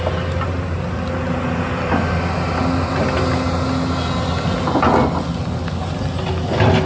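Excavator's diesel engine running steadily, with a sharp metallic clank about five seconds in and several more clanks near the end.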